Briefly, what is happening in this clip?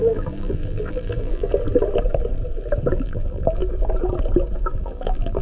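Underwater water noise picked up by a submerged camera: a low rumble of moving water with many small clicks and pops throughout.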